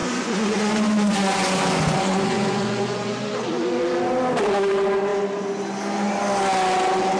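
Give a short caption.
Race cars on the warm-up lap passing one after another, several engines overlapping, each engine note rising and falling as the car goes by.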